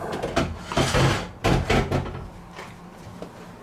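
Knocks and clunks of a filled glass jar and a plastic canning funnel being handled on a wooden cutting board: several short knocks in the first two seconds, then quieter handling.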